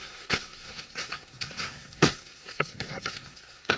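Boots stepping over a litter of old boards, plastic sheeting and dry leaves, making irregular crunches and cracks about every half second, the loudest a little past the middle.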